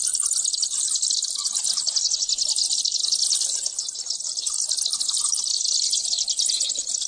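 A colony of bats squeaking and chittering: a dense, high-pitched stream of very rapid clicks and squeaks that dips slightly in level about four and a half seconds in.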